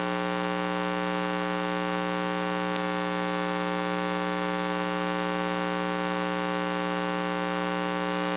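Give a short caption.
Steady electrical mains hum: an unchanging buzzing stack of tones with no game sound beneath it. It is the sign of a dropout in the commentary audio feed.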